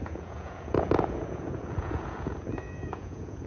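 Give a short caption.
Fireworks going off all around: a constant crackle of distant pops.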